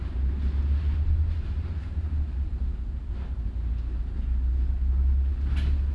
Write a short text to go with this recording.
bauplane an renovierter häuserfassade im wind, nachmittags, soundmap nrw: social ambiences, topographic field recordings